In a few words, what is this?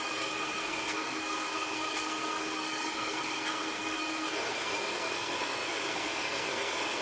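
blender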